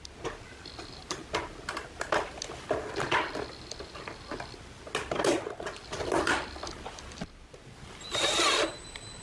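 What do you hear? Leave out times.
Cordless drill driving screws into a plastic speaker cabinet.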